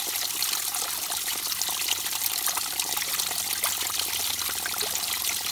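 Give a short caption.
A small trickle of water falls from a rocky ledge into a shallow pool, splashing steadily with a bright, hissy sound.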